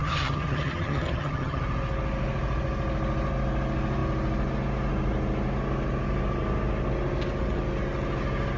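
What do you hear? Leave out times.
Honda Acty HA4 kei truck's small three-cylinder engine idling steadily.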